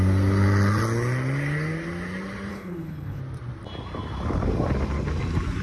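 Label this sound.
car engine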